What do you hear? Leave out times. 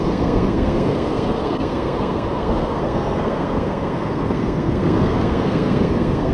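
Ocean surf breaking and washing up on a sandy beach, a steady rush of water, with wind blowing across the microphone.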